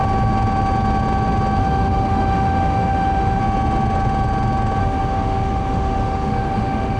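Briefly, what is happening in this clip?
Helicopter cabin noise in flight: a steady high whine of several fixed tones over dense low rotor and engine noise.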